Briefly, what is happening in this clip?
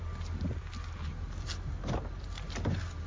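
2016 Honda Civic's 2.0-litre four-cylinder engine idling with a steady low hum.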